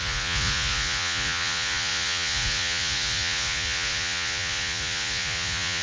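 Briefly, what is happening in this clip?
Raw beef patty sizzling steadily as it is smashed under a burger press on a hot Blackstone 22-inch griddle.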